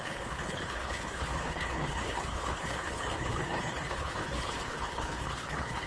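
Model railway train, a Great Western tank locomotive pulling coaches, running along the track: a steady low rumble and motor hum with scattered light clicks from the wheels on the rails.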